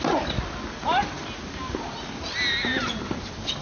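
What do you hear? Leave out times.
Sharp tennis-ball impacts on the court.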